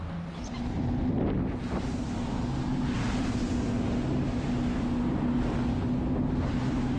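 Twin Mercury Verado 300 V8 outboards running under way, their steady note stepping up in pitch about half a second in as the throttle comes up. Wind buffets the microphone and water rushes along the hull.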